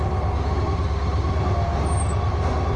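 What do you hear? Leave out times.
Honda ST1300 Pan European motorcycle's V4 engine running under way, a steady low rumble with road noise.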